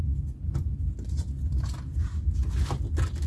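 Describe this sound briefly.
Paper and cardstock pages of a ring-bound recipe binder rustling as they are turned by hand.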